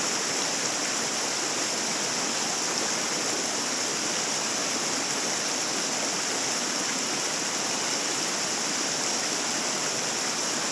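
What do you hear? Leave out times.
Small rocky mountain stream running steadily over rocks and little cascades, an even rushing of water with no change.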